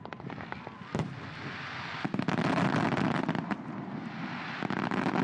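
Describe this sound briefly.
Fireworks display: a few sharp bangs of bursting shells.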